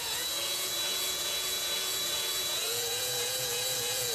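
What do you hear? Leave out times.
A 20 V cordless drill turning a small wind turbine generator's shaft at low speed with a steady whine.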